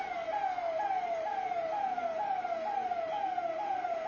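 Police vehicle siren wailing in a fast, repeating cycle, about two a second, each cycle jumping up and then sliding down in pitch.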